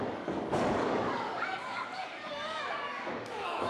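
A wrestler's body slamming onto the ring mat with one sharp thud a little under a second in, over a crowd shouting and yelling.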